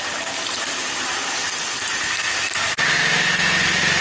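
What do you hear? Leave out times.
Steady outdoor background noise with a thin, continuous high tone.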